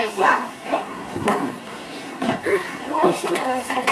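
Children's voices: scattered bits of talk and calls at a lower level than the surrounding speech, heard in an enclosed room.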